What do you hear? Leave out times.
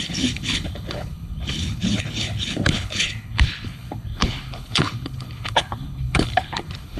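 Hatchet chopping into a short log on a tree stump.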